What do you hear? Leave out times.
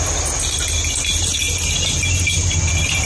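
Steady high-pitched chorus of insects shrilling in the woods, with scattered faint clicks and rustles.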